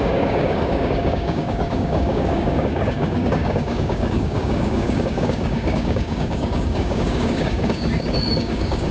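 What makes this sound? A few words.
train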